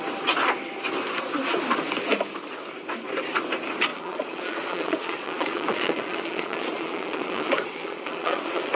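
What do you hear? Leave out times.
Footsteps and rustling handling noise from a person walking while holding a phone, with irregular clicks and knocks.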